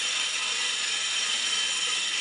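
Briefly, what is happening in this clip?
Gouge cutting into a monkey pod bowl blank spinning on a wood lathe at about 900 rpm, a steady rasping as shavings peel off the underside of the bowl.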